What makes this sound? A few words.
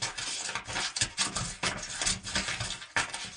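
scissors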